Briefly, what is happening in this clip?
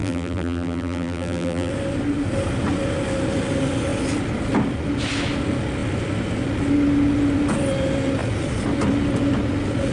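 Kobelco SK200 hydraulic excavator running, its diesel engine and hydraulics working steadily as the boom and bucket are moved.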